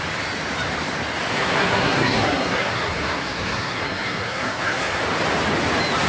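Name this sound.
ambient noise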